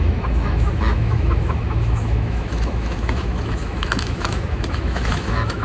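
Backyard poultry giving short clucking calls several times, in small clusters about half a second in and again near the end, over a steady low hum.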